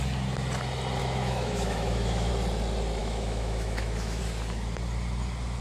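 A steady low engine drone, with a few sharp clicks over it.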